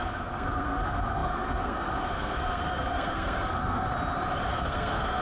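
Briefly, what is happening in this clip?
Wind rushing over a camera microphone in paraglider flight, with a faint steady whistle underneath.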